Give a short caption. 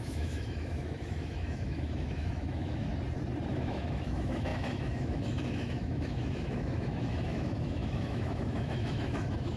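Double-stack intermodal freight cars rolling past on steel wheels: a steady low rumble with rhythmic clicking of wheels over rail joints and a few faint, brief high wheel squeals.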